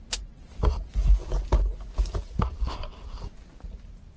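Camouflage clothing rustling right against the microphone, with several sharp clicks and knocks from handling gear, the loudest about a second in and the last near the end.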